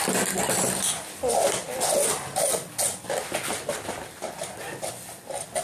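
A metal spatula scraping and tapping in short strokes across a spray-painted board, scratching tree trunks into the wet paint.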